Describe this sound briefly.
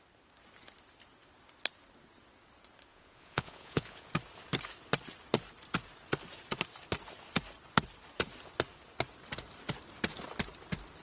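Short-handled shovel digging into packed earth.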